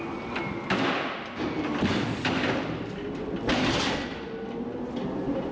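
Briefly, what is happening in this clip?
Electric pallet jack rolling a loaded pallet of crates into a trailer: repeated clattering knocks and bangs.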